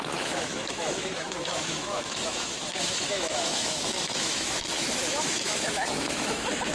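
Several people's voices talking at the trackside, mixed with the scrape of cross-country skis and sharp clicks of ski poles on packed snow as skiers pass.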